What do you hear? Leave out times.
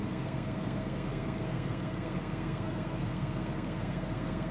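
Massey Ferguson 5610 tractor's diesel engine running steadily under load, heard from inside the cab while it pulls a John Deere 468 round baler through hay. A steady whine sits over the engine, with a few faint ticks.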